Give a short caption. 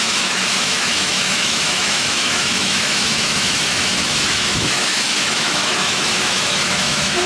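Shopping-basket washing machine running.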